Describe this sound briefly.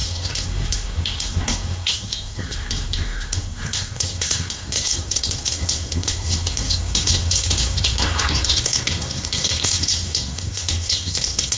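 Black mustard seeds spluttering in hot oil with dried red chillies in an enamelled cast-iron pot: a steady stream of sharp pops and crackles.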